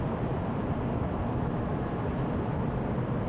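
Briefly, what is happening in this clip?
Steady low rumbling background noise of a shinkansen station platform, with a faint low hum that fades in and out.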